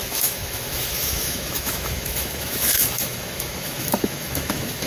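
Gloved fingers working at the pull tab of a soldered zinc ammunition tin: faint scraping and scratching of leather on sheet metal, with a few small clicks and short squeaks.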